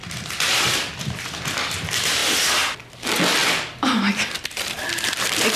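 Gift wrapping paper and tissue paper being torn and crumpled as a present is unwrapped, in two long rustling spells with a short break about halfway, then lighter rustling.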